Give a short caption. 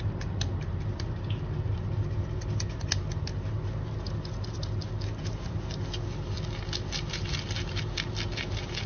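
Shaving brush whipping shaving foam in a small stainless steel bowl.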